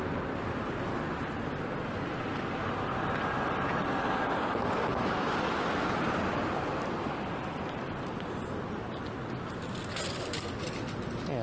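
Steady city street traffic, with a car passing close by that swells and fades about halfway through.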